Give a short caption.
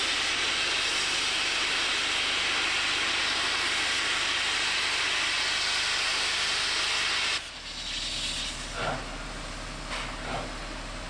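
Baldwin-built 59 class steam locomotive venting steam from its front end.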